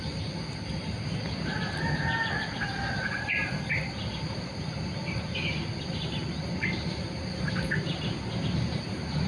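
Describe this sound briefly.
Outdoor ambience: insects trilling steadily on several high notes, with scattered short bird chirps and a steady low rumble underneath.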